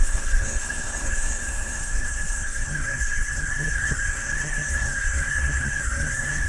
Universidade Federal do Recôncavo da Bahia - Avenida Alberto Passos, 294 - Centro, BA, 44380-000 - Pé de Sumauma da UFRB
Captação feita com base da disciplina de Som da Docente Marina Mapurunga, professora da Universidade Federal do Recôncavo da Bahia, Campus Centro de Artes Humanidades e Letras. Curso Cinema & Audiovisual. CAPTAÇÃO FOI FEITA COM UM PCM DR 50.PÉ DE SUMAUMA DA UFRB PRÓXIMO A REITORIA EM CRUZ DAS ALMAS-BAHIA.